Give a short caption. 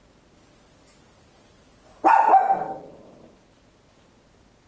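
Papillon barking loudly.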